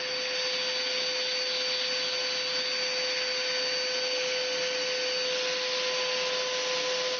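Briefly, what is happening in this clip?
Vacuum cleaner running steadily with a motor whine over the rush of air through its hose nozzle, sucking dust off a graphics card's thermal pads and heatsink.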